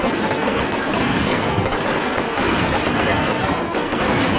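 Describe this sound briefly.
Firecrackers going off on the ground in a long run: a dense, continuous crackle of rapid bangs without a break.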